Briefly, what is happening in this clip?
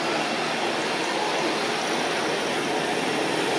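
Steady outdoor background noise.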